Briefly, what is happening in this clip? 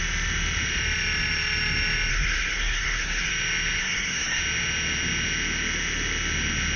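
Thunder Tiger Mini Titan RC helicopter in flight, recorded from its onboard camera: the electric motor and drive gears whine steadily in several high tones that drift slightly in pitch, over a low hum.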